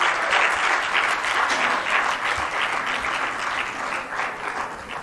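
Audience applauding: dense, many-handed clapping that fades away near the end.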